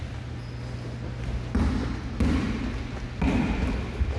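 Basketball bouncing on a hardwood gym floor, four sharp bounces about a second apart, echoing in a large hall.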